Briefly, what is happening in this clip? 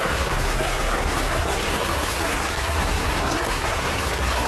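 Steady rain falling on a wet street and spattering into puddles of standing water.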